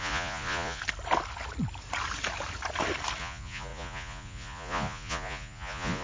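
Boots wading in mud and shallow water, with irregular splashes and squelches.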